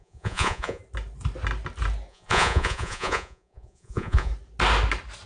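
Meat cleaver chopping through smoked chicken onto a plastic cutting board: several lighter cuts and knocks, then two loud chops, one about halfway through and one near the end.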